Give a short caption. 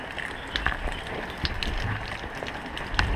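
Footsteps and leaves and branches rustling and brushing against a body-worn camera as someone pushes through dense undergrowth, with scattered sharp snaps and clicks.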